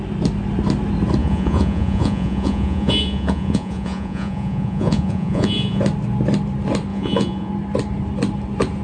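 Large tailor's shears cutting a sleeve out of folded fabric: a run of crisp snips, about two or three a second, over a steady low hum.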